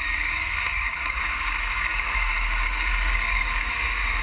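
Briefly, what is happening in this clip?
Triumph Tiger Explorer adventure motorcycle being ridden, heard from a camera on the front fork: a steady mix of engine rumble and riding noise.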